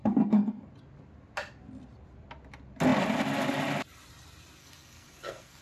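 An Indian mixer grinder: the steel jar clicks and knocks into place on its base, then the motor runs in one short pulse of about a second, blending tomatoes, and cuts off suddenly. After it, a faint steady sizzle of onions frying in a pan.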